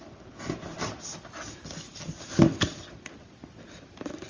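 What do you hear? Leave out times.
Cardboard shipping box being handled and opened by hand: scraping and tearing of the tape and flaps, with a few sharp clicks and knocks among the rustling.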